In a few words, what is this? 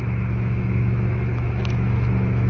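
machine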